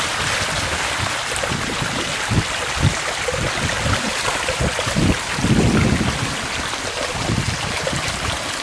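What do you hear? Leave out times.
Floodwater running and splashing in a steady hiss.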